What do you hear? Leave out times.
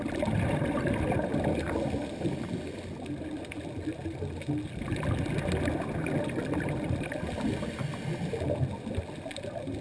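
Underwater sound heard through a camera housing.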